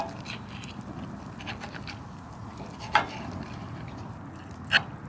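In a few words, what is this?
frying food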